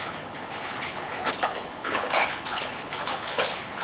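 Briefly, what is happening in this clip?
Scattered light clicks and ticks at uneven intervals over a faint hiss, a few of them sharper and louder.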